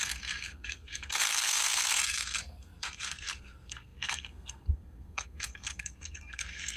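Plastic toy bicycle handled in the hands: many light hard-plastic clicks and clatters, with a scraping rush lasting about a second, starting around a second in.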